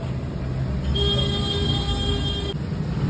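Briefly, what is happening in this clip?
Steady low rumble of running machinery.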